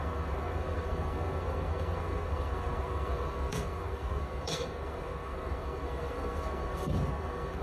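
Steady hum of an induction cooktop running under a simmering pot, with a spatula knocking sharply twice against the stainless steel pot about halfway through and a duller knock near the end.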